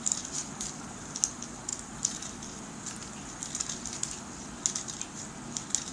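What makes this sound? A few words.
scissors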